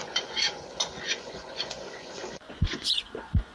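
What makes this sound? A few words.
cookware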